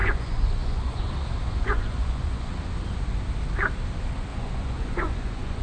National Museum Of Natural Science, Taiwan - Botanical garden
walking in the Botanical garden, Traffic sound